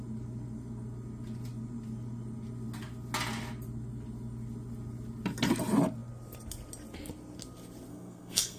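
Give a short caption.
Takeout food containers being handled on a countertop: scattered light clinks and knocks.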